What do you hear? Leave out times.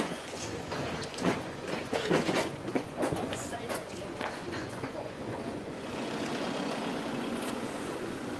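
Irregular knocks and clatter of footsteps and luggage being carried and wheeled.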